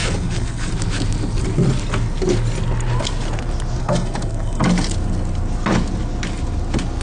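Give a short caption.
Irregular clicks, taps and light metallic knocks as chicken drumsticks and metal tongs are moved about on a metal grill grate over an open fire, with a steady low rumble underneath.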